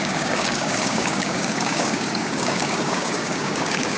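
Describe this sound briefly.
Steady rush of water in a concrete trout raceway, with scattered small splashes from a dense crowd of trout thrashing at the surface.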